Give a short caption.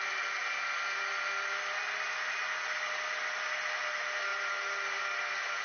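Small electric lift motor of an RC dump truck whirring steadily as it raises the dump bed.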